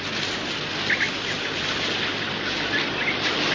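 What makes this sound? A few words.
bird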